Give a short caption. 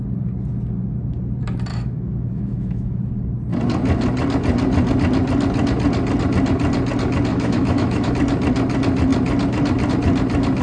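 Baby Lock Triumph 8-thread serger running at a slow, steady pace, stitching bias binding onto the curved edge of a knit mask through a binder attachment.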